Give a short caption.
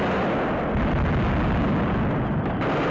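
Daytime firecracker barrage of a mascletà: bangs so rapid and dense that they merge into one continuous, very loud din, with no pause between them.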